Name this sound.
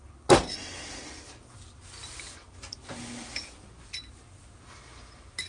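handling noise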